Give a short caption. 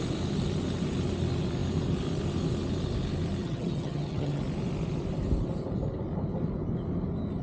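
Steady low outdoor rumble.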